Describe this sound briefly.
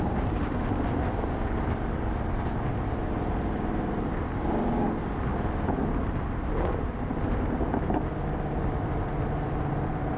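Car driving on the road with a steady loud rumble of engine and road noise.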